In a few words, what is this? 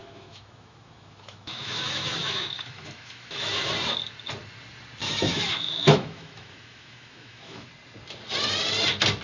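power drill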